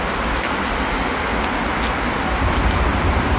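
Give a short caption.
Steady outdoor street noise, a low rumble and hiss like road traffic, with a few faint clicks.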